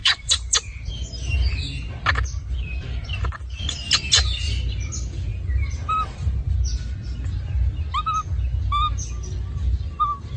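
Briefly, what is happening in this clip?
Birds chirping in short, scattered calls, with a few sharp clicks.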